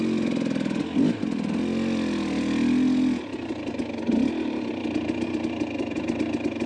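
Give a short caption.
Dirt bike engine running as the bike is ridden along a rocky single-track trail, its note rising and falling with the throttle.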